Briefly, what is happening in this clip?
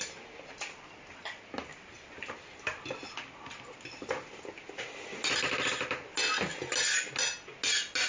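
Metal knives and forks clinking and scraping against ceramic dinner plates as food is cut and eaten. The sharp clicks come irregularly.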